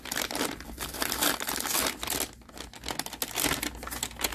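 Brown kraft paper bag crinkling and rustling in irregular bursts as it is unsealed and pulled open by hand.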